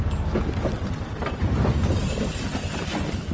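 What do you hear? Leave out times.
Side-by-side utility vehicle driving along a rough trail: steady low engine drone with clinking rattles and knocks from the vehicle's body and cage.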